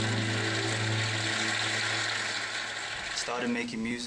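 Live keyboard, electric guitar and bass guitar holding a sustained chord that slowly fades, under a steady wash of noise; a man's voice starts speaking about half a second before the end.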